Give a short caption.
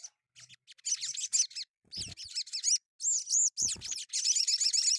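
Male olive-backed sunbird singing hard.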